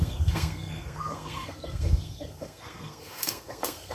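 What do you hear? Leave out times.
Chickens clucking in the background, with a few sharp clicks and knocks of metal starter-motor parts being picked up and set down on the workbench.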